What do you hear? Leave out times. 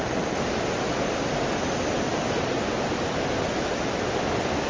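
Steady rush of river water.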